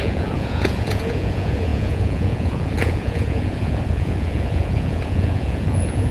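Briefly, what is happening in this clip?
Inline skate wheels rolling over stone paving tiles in a steady low rumble, with sharp clicks here and there as the skates tap and set down on the pavement.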